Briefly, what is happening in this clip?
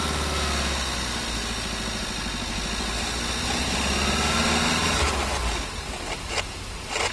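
Audi A3 engine and gearbox running, heard from underneath beside the gearbox casing.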